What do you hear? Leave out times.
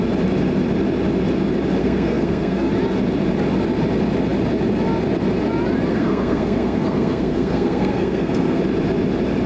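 Steady cabin noise inside a Boeing 767-300 taxiing on the ground: an even low hum of the engines at taxi power and the cabin air, with no change in level.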